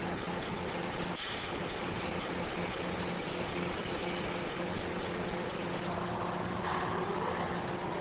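Bulk bag unloading equipment running: a continuous machinery hum over steady noise.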